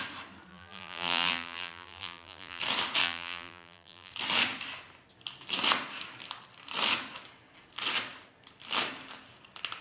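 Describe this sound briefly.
Kitchen knife slicing through chard leaves and crisp stalks on a plastic cutting board.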